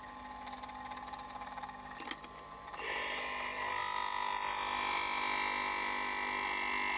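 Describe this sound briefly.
Tungsten-carbide-tipped planer blade ground against the face of a motor-driven grinding wheel: a loud, high grinding noise in three long passes.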